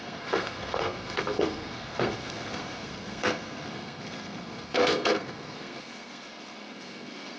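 Clear protective plastic film crinkling and crackling as it is peeled off a painted RC car body shell, in a string of short, irregular crackles with the loudest cluster about five seconds in.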